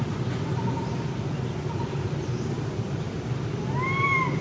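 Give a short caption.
Long-tailed macaques giving short coo calls, three in all, each rising and falling in pitch.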